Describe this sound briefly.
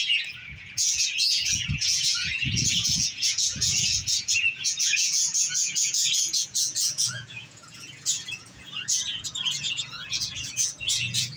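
A flock of small cage birds in an aviary chirping and chattering continuously, many high-pitched calls overlapping.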